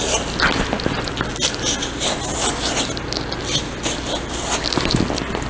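A 6-inch curved Victorinox knife slicing a thick, dry bison hide away from the carcass, heard as a run of short scratchy cuts and light rips, over a low steady hum.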